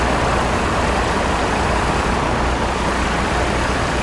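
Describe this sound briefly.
Steady road-traffic noise with a constant low rumble and no distinct event.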